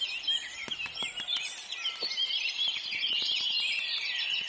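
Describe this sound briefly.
Many small birds chirping and twittering together in a dense, continuous chorus, with a few faint clicks mixed in.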